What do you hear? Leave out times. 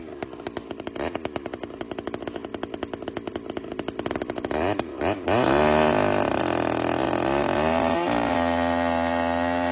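Husqvarna 266XP two-stroke chainsaw, fitted with a homemade expansion-chamber pipe, cutting through a log at full throttle.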